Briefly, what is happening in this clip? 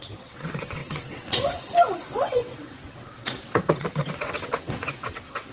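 Open fire of firewood and dried coconut and areca palm leaves crackling with irregular sharp pops.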